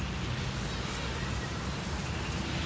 Pankebecken, Berlin - flaps of crows' wings, bike with trailer passing by, airplane.
[I used the Hi-MD-recorder Sony MZ-NH900 with external microphone Beyerdynamic MCE 82]